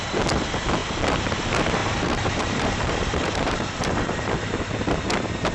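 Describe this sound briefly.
Loud wind buffeting and crackling on the microphone at road speed on a moving motorcycle, over the steady low drone of motorcycle engines.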